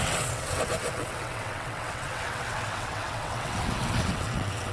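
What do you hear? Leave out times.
Ford F-350 pickup's engine running under load as the truck pushes snow with its front plow.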